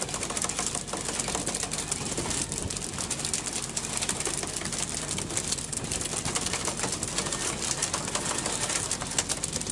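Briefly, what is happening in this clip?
Fishing boat at sea: steady engine noise mixed with wind and water rushing, with scattered light knocks.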